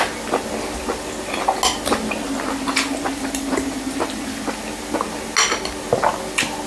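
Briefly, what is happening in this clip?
Metal fork and spoon clinking and scraping against a glass bowl of noodle soup in irregular, scattered taps, a few sharper clinks standing out.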